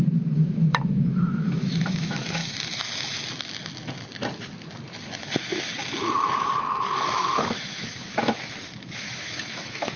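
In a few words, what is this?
sizzling meat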